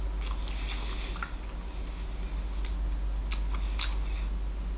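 A person eating: chewing, with a few sharp clicks of a spoon against a metal bowl near the end, over a steady low hum.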